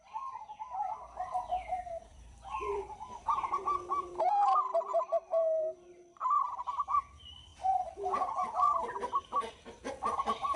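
Zebra doves of the Thai-bred perkutut bangkok line cooing: repeated phrases of quick staccato coos, each a second or so long. The phrases crowd together in the second half.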